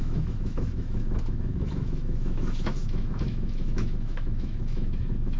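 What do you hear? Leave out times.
Mariner 115 hp outboard engine idling steadily, with a few short knocks over it.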